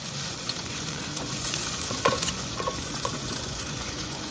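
Soft wet clicks of marinated paneer and vegetable pieces being pushed onto a metal skewer, over a steady hiss.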